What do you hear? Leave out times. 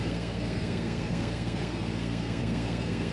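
Mister Softee ice cream truck's engine idling, a steady low hum.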